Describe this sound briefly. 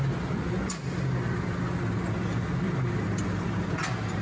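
Tractor diesel engine idling steadily, with a few short sharp knocks from the rear linkage being handled.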